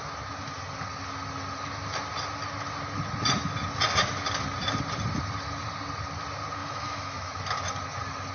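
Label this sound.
excavator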